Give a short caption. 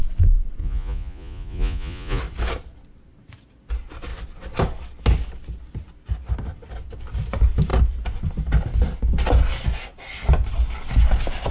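Hands rummaging through a drawered box set: rubbing and scraping against its panels, with irregular clicks, knocks and dull bumps as drawers and trays are handled.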